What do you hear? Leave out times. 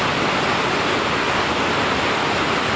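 Whitewater rapid rushing.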